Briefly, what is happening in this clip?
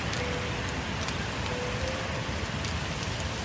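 Forest fire burning: a steady rushing hiss with scattered sharp crackles and pops.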